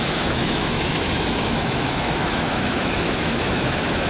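Steady, even rushing of running water, with nothing else standing out.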